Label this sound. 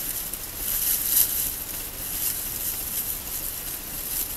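wild boar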